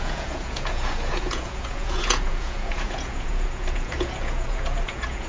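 Scattered light clicks and taps from a CRT TV circuit board being handled and shifted about, the sharpest about two and a half seconds in and just before the end, over a low steady hum.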